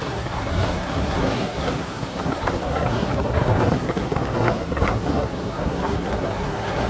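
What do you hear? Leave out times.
Strong wind buffeting the microphone over heavy storm surf breaking on a beach: loud, steady noise that swells with the gusts.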